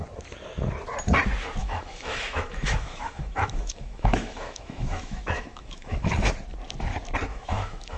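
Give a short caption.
An older dog and a nine-week-old puppy play-fighting at close range: a continual, irregular run of scuffles and snaps mixed with short growls.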